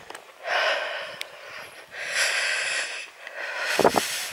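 A person breathing heavily close to the microphone while walking: two long breaths about a second each, then a few shorter, softer ones near the end.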